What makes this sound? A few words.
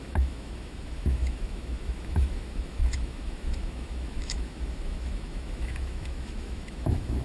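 clicks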